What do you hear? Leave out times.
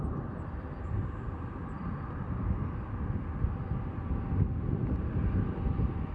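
Airbus A330-200's twin Pratt & Whitney PW4000 turbofans running as the airliner rolls out after landing and slows to taxi speed.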